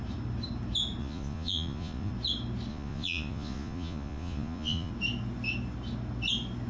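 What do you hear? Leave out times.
A small bird chirping: eight short, high chirps, each sliding down in pitch, in two runs of four, over a steady low hum.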